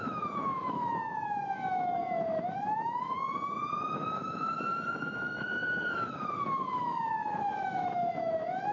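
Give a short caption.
Vehicle siren in a slow wail.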